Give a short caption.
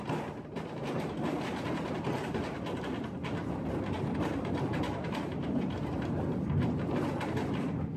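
Mine train cars rumbling and rattling over the rails in a tunnel, with a rapid run of clacks and knocks from the wheels and couplings on a bumpy track. The clacking is densest through the first part and settles into a steadier rumble later on.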